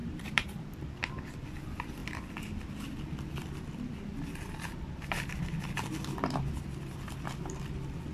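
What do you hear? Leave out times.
Small plastic zip-lock bag of seasoning powder handled, opened and tipped.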